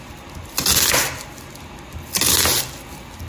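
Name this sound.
knife chopping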